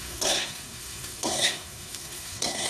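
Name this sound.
spatula stirring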